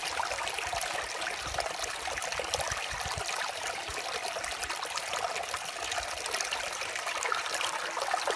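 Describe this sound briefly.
Small, shallow woodland stream running and trickling over rocks.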